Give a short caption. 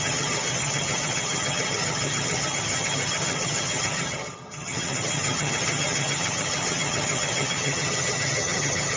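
Serdi 60 valve-seat machine's spindle running as a counterbore cutter machines an aluminium cylinder head out from .800 to .980 inch, a steady whirring with a few fixed tones over a low hum.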